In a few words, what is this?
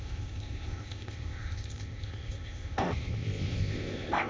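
vehicle engine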